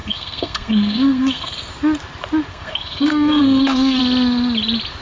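A woman humming "mmm" with her mouth closed while eating a wild fruit: several short hums, then one long held hum a little past halfway. Insects chirp in quick pulsing bouts behind it, with a few sharp clicks.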